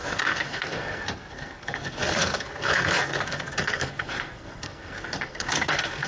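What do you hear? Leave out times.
Table hockey game in play on a Stiga Play Off rod hockey table: the metal control rods click and rattle as they are pushed, pulled and twisted, and the plastic players and puck knock against each other and the boards. The clicks and knocks come in irregular quick runs.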